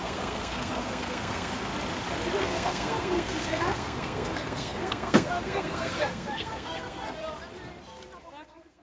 Badstraße, Berlin - shop keeper shouting, church bells ringing. In front of a Turkish supermarket. [I used the Hi-MD-recorder Sony MZ-NH900 with external microphone Beyerdynamic MCE 82]
Berlin, Germany